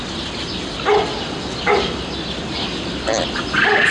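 Baby gazelles bleating: four short calls spread over a few seconds.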